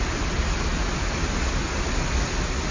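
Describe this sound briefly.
Trümmelbach Falls, a large waterfall in a rock gorge, rushing steadily and loudly. The sound cuts out briefly.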